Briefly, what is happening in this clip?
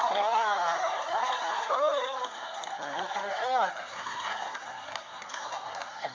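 Basketball game sounds on a hardwood gym floor: a ball bouncing and spectator chatter throughout.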